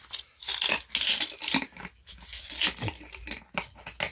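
Hands handling 500-won coins and clear plastic coin tubes: scattered short clicks and brief rustling scrapes.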